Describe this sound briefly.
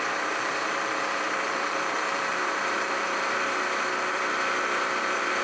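Milling machine running.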